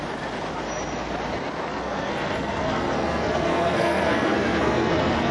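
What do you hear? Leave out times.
Hong Kong double-decker electric tram running steadily along its street tracks, heard from on board, with wind on the microphone.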